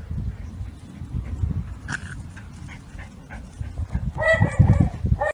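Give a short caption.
A dog barking a few times, spread through the clip, over a low rumble.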